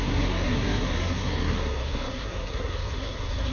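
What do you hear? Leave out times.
BMW GS adventure motorcycle's engine running at a steady road pace, with wind and tire noise over a bike-mounted camera.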